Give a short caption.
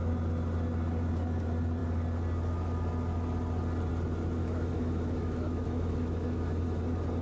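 Robinson R44 helicopter's six-cylinder Lycoming piston engine and rotor running steadily on the ground, heard from inside the cabin as a loud, even low hum with steady tones above it.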